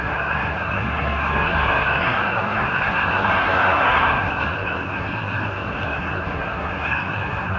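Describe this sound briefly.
LiftMaster gate operator running as a 20-foot steel sliding gate rolls closed.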